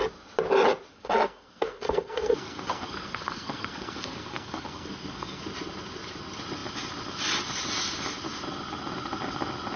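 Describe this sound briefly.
Radish and pomfret pieces set into a stainless steel pot with small knocks and clinks.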